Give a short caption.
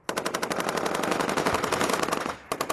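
Automatic machine-gun fire in two long, rapid, evenly spaced bursts.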